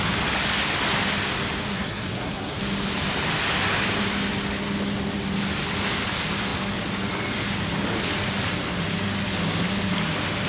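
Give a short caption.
Small waves breaking on a beach.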